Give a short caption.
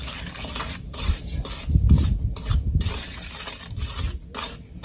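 A ladle stirring and scraping in a metal cooking pot, a run of short scrapes, with a few dull thumps.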